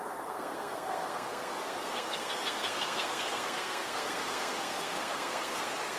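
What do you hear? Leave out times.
Footsteps crunching through dry leaf litter.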